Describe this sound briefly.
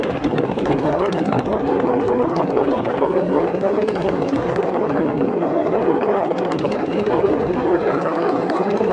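Loud, steady rushing noise of strong wind and rough water, with a boat engine's drone underneath, unbroken throughout.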